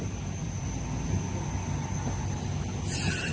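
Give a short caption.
Hong Kong Light Rail car rolling slowly past close by, its low rumble growing louder.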